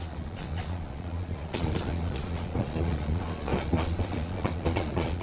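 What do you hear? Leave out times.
Passenger train running, heard from inside a carriage.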